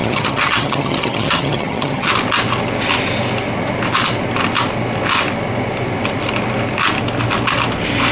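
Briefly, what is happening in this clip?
A 3x3 Rubik's Cube being solved by hand.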